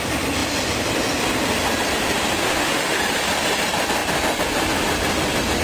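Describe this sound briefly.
Freight cars of a passing CSX freight train rolling by, a steady rumble of steel wheels on the rails.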